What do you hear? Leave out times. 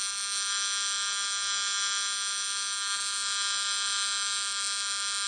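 AC TIG welding arc on aluminum buzzing steadily, a constant high-pitched electric buzz.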